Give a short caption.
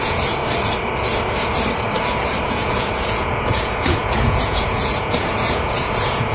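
Hands rolling baguette dough back and forth on a floured countertop: a faint, soft rubbing, with a few light knocks along the way.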